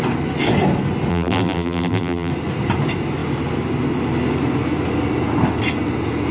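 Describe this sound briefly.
The diesel engine of a 50-tonne Hidromek HMK 500LC excavator working steadily under load as its single-shank ripper tooth tears through rock, with frequent sharp cracks and clatters of breaking stone and steel on rock.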